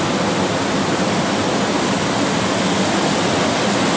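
Ocean surf breaking, a steady loud rush of noise, with wind on the microphone mixed in.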